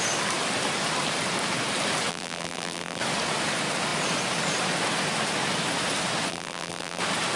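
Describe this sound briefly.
Steady rain falling, an even, unbroken hiss of drops hitting surfaces.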